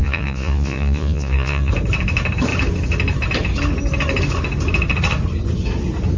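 Shopping cart being pushed across a tile floor: a steady low rumble with light rattling and clicks.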